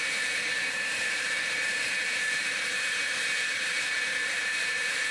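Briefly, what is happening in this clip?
F-4F Phantom's twin J79 turbojets running steadily on the ground: a continuous jet roar with a steady high-pitched whine.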